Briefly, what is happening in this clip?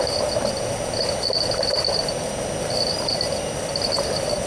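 Water splashing and knocking at a riverbank as hands work at the water's edge, with a few sharp hits.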